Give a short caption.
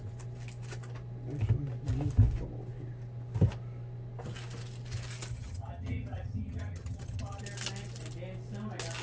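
Bowman Chrome trading-card packs being torn open by hand and the cards shuffled and sorted: wrapper crinkling and tearing, with cards and stacks tapped down on the tabletop, over a steady low hum.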